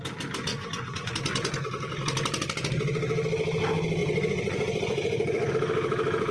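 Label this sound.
concrete mixer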